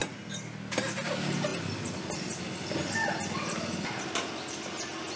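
Eggs being cracked into a glass bowl of flour, then a fork stirring and beating the batter, with sharp clinks and taps against the glass, over a steady low hum.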